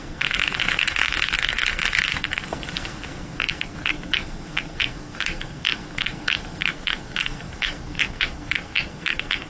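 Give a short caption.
Keys of a Ginkgo65 gasket-mounted mechanical keyboard being typed on: polycarbonate plate with plate and case foam, broken-in Novelkey Cream linear switches and GMK ABS keycaps. Fast typing in bursts with short pauses between them.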